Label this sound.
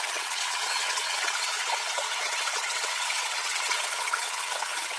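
stream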